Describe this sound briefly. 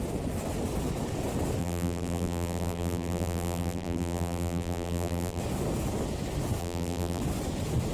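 Steady rush of wind and the running noise of a moving passenger train, heard from an open carriage window with wind on the microphone.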